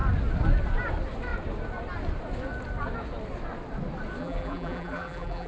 From the square go into the department store, Via bus transit center into MRT stations, The crowd, Binaural recordings, Sony PCM D50 + Soundman OKM II